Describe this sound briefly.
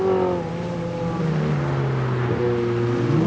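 Ferrari 488 GTB's twin-turbo V8 through an Akrapovic exhaust, revving up and falling back again and again while the car drifts.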